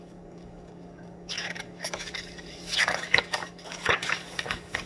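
Pages of a paperback picture book being turned and handled: paper rustling and crackling with a few sharp little clicks, starting about one and a half seconds in.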